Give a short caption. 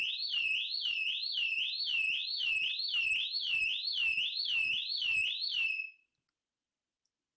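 Wireless home security system siren sounding an intruder alarm, set off when the camera detected motion.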